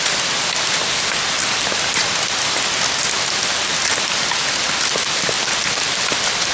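Steady rain pattering on leaves, with many small irregular drop ticks, over the scrape of a knife blade shaving strips off an ash stake.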